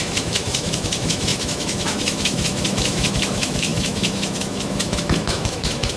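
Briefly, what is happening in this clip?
Head massage on oiled hair and scalp.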